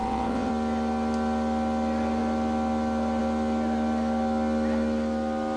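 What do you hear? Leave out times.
CNC stone-working machine's spindle running, a steady electric hum and whine.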